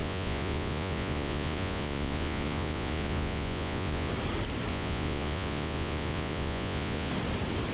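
Loud, steady rush of flowing water at a dam, an even noise with no breaks.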